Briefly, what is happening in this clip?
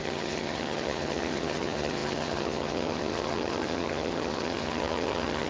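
Freight train cars rolling steadily past, their wheels clicking over the rail joints in a continuous loud rumble.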